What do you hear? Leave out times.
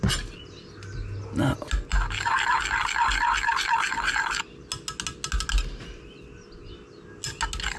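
A stirrer clinking, knocking and scraping against the inside of a glass measuring cup while thick liquid plastisol is mixed.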